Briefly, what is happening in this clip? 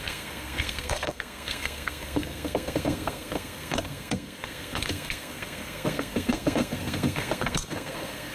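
Irregular clicks and knocks of a screwdriver and metal fittings being worked loose on a hot tub heater's wiring and bonding strip.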